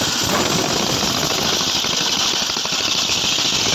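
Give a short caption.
Homemade bench circular saw running and ripping teak logs into boards. The blade cuts with a loud, steady noise, broken by a few brief dips.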